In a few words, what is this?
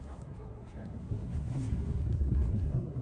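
car tyres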